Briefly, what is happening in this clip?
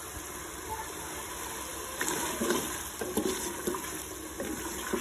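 Mutton karahi curry sizzling in a metal pressure-cooker pot.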